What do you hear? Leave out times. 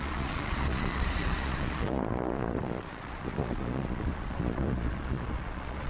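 Wind buffeting the built-in microphone of a Sony FDR-X3000 action camera, its wind noise reduction switched off, over steady road traffic noise.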